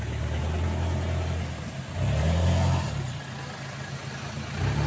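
Off-road Suzuki Jimny's engine running under load, revving up in a loud surge about two seconds in and again briefly near the end.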